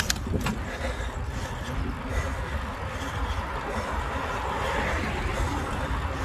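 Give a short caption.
Riding noise from a Carrera Kraken mountain bike: wind buffets the handlebar-mounted phone's microphone over the rolling of the tyres.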